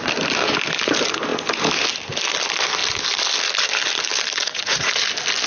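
Packaging crinkling and rustling in the hands as small accessory parts are unwrapped, an irregular run of crackles.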